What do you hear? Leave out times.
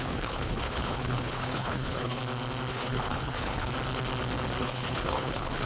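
Multirotor drone's propellers and motors buzzing steadily and loudly, a strong low hum over a wide hiss.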